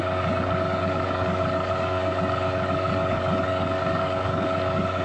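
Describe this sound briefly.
Yamaha 6 hp two-stroke outboard motor running steadily with its lower leg in a drum of water, a constant even engine note that holds for the whole stretch.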